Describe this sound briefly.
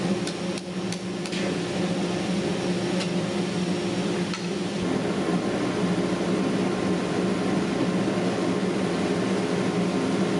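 Woodshop thickness planer and its dust collector running with a steady hum.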